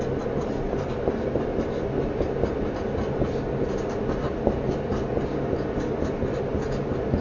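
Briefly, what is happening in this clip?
Felt-tip permanent marker writing on a card.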